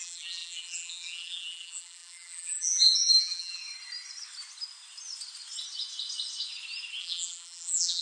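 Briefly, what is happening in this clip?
Several songbirds singing and chirping at once, overlapping trills and whistles.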